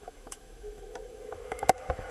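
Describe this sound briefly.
Pool water sloshing and splashing around a submerged waterproof camera, heard muffled through the water.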